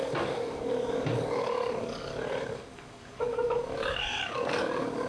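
Cheetahs growling over a kill: a long, steady, pitched growl that breaks off about three seconds in and starts again, with a few short, sharper calls over it.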